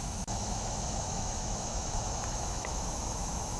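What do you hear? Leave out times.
Steady, high-pitched chorus of summer insects, with a low rumble underneath and a few faint clicks.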